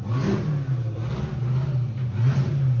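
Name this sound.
car engine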